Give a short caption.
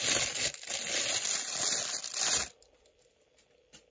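Packaging rustling and crinkling as a wristwatch is unpacked from its box by gloved hands: scattered soft rustles and clicks.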